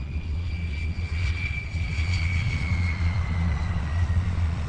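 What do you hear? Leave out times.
Boeing F-15QA fighter's twin jet engines running and growing louder, with a high turbine whine that climbs a little, holds.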